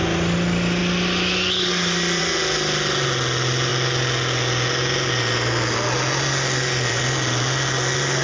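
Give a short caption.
John Deere 6030 pulling tractor's turbocharged diesel engine at full throttle under load.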